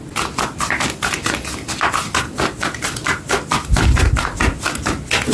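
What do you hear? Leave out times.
Thin sheet of bread dough slapped and flipped from hand to hand to stretch it.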